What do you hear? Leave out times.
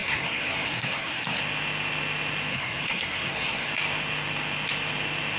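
Dry, papery onion skin crackling and tearing as it is peeled by hand.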